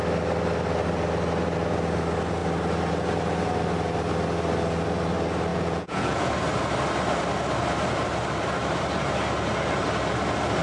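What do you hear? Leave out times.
Cessna 172N Skyhawk's four-cylinder Lycoming engine and propeller running steadily in flight, heard inside the cabin.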